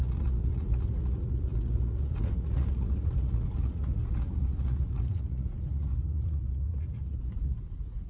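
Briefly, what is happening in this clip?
Car engine and road noise heard from inside the cabin while climbing a steep hill: a steady low rumble with the engine note rising and falling, and a few light knocks.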